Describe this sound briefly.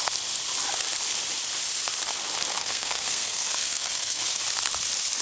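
Tall dry grass and weed stems rustling and crackling against legs and the camera as someone walks through them: a steady high hiss full of small snaps.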